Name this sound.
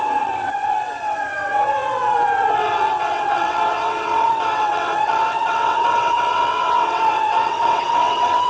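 siren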